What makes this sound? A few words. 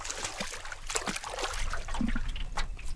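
water splashing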